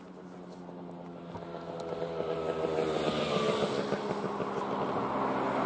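A motorcycle passes close by, its engine note swelling to a peak about halfway through and then dropping in pitch as it goes past. A steady low hum runs underneath.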